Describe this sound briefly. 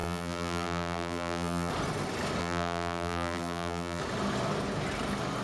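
Continuous biomass carbonization furnace machinery running: a steady, even mechanical hum with a constant hiss over it, no pauses or distinct knocks.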